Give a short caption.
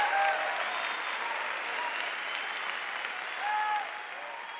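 Concert audience applauding with scattered cheers and shouts, the applause gradually dying away.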